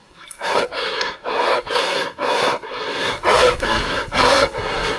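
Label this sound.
breathing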